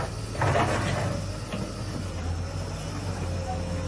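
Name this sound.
excavator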